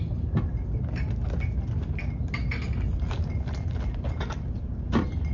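A utensil clinking and scraping against a stainless steel mixing bowl while ingredients are stirred: irregular light clinks, the loudest about five seconds in.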